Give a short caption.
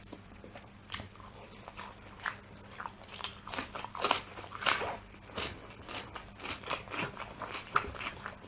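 A person chewing a mouthful of rice and mutton curry, faint and close to the microphone, with many small crunches and clicks.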